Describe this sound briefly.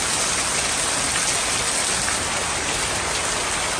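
Heavy rain falling steadily, with water pouring off a roof edge and drops splashing into puddles on a lawn.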